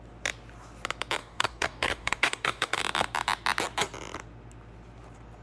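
A run of sharp plastic clicks, a few at first and then coming quickly between about one and a half and four seconds in: a zip tie being ratcheted tight.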